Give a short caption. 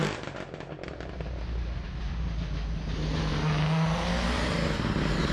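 Rally cars accelerating hard past one after another, each engine rising in pitch through a string of quick upshifts. Between passes the sound breaks off abruptly.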